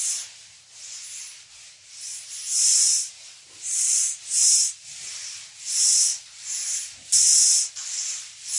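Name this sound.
whiteboard eraser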